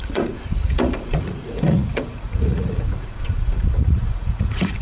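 Hooked bass splashing at the water's surface beside the boat as it is brought in by hand: a few short, sharp splashes over a low steady rumble.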